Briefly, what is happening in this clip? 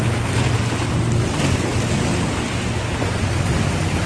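Steady low drone of a marine engine over sloshing sea water, with wind buffeting the microphone.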